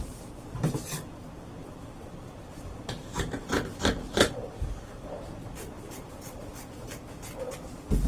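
Scissors snipping through fabric in a quick run of crisp cuts about three seconds in, with a few lighter snips after, then a dull thump near the end.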